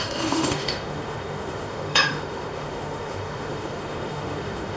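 Coconut pieces and roasted gram tipped from a small steel bowl into a stainless-steel mixer grinder jar, clattering for about a second, then a single sharp clink about two seconds in.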